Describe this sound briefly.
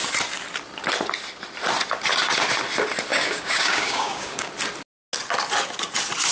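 Cardboard box being opened and tipped out by hand: irregular rustling and crinkling of paper and plastic wrapping, with many small taps and knocks of cardboard.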